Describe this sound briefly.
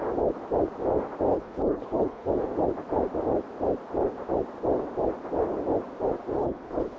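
Fetal heartbeat at 11 weeks of pregnancy, picked up by Doppler ultrasound.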